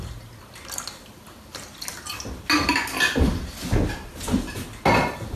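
Water poured from a bottle trickles into a shallow metal pan. About two and a half seconds in, a run of knocks and clatter begins, and the loudest is a sharp knock near the end.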